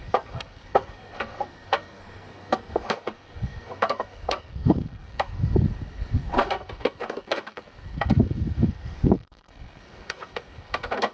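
Irregular sharp clicks and metal taps from a Lawn-Boy mower's bent-wire carburetor guard being handled and fitted back into place, with a few dull low bumps in between.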